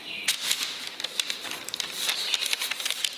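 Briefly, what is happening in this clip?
Paper rustling and crinkling with many light clicks and taps from hands preparing raw salmon steaks: patting them with a paper towel, setting them on baking paper and sprinkling chopped garlic and salt over them.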